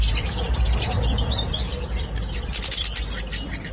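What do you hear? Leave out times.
European goldfinches calling.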